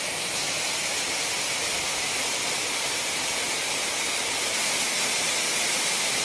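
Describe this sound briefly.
Small forest waterfall cascading over rocks close by, with a loud, steady rush of falling water.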